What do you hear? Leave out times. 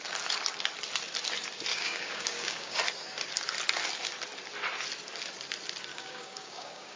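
Homemade slime being squeezed and worked by hand, crinkling and crackling.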